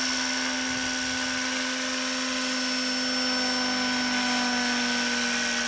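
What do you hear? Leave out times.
Radio-controlled scale AS350 Squirrel model helicopter hovering and flying slowly. Its engine and rotors give a steady whine: a low hum with a high whistle above it.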